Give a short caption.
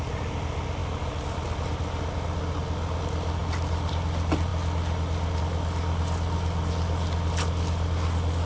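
Steady low mechanical drone, like a motor running.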